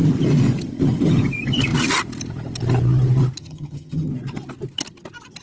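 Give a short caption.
Steel hand tools clinking and scraping as a socket and two wrenches are set on the flywheel nut of a Honda Astrea Grand motorcycle engine.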